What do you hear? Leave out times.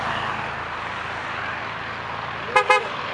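Boeing 737-800's CFM56 turbofans at takeoff thrust: a steady rushing jet noise that grows louder as the airliner accelerates down the runway and lifts off.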